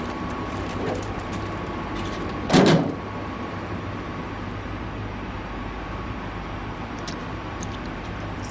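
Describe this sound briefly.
Cupboard doors being handled, knocking and clicking a few times.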